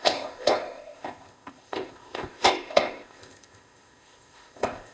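Metal muffin tin clanking and scraping against a large metal cooking pot as it is set down inside it, a series of sharp knocks with brief metallic ringing, then a last knock about five seconds in.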